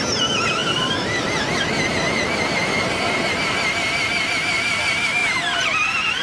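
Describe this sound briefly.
Electric drive motor and gears of a large toy RC monster truck whining as it drives on sand.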